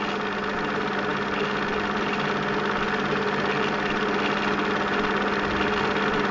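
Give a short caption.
Projector running.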